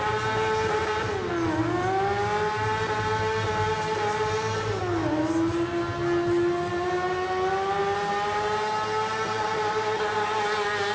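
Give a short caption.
Motorcycle engine held at high revs during a burnout, the rear tyre spinning and smoking on asphalt.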